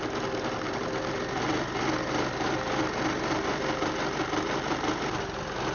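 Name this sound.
sewing machine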